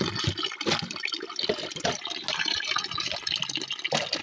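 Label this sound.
pouring water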